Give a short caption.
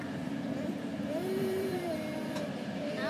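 Steady running noise of a moving train, with a toddler whimpering and crying in a few short wails.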